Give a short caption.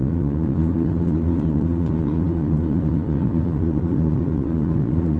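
Boeing 737-800 cabin noise during the climb after takeoff: the CFM56-7B engines and airflow make a loud, steady, deep rumble with a faint steady whine above it, heard from a window seat over the wing.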